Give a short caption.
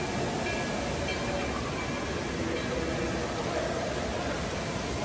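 Steady rushing of water with faint distant voices mixed in, the constant din of an indoor water park.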